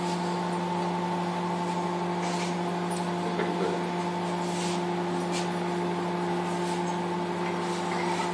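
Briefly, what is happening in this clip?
A steady appliance hum, with a few light clicks and knocks on top as the pizza is slid from its wire baking rack onto a plastic cutting board.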